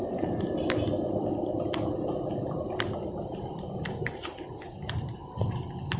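Scattered sharp clicks and soft thumps of footsteps on a dirt track over a faint low rumble, with vehicle noise dying away at the start.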